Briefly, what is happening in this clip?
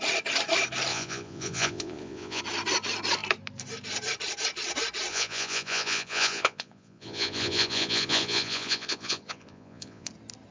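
Hand saw cutting a hardwood axe-handle blank in steady back-and-forth rasping strokes.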